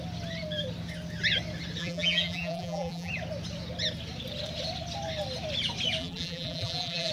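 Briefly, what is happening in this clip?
A flock of cockatiels calling in an aviary: repeated sharp chirps and short squawks.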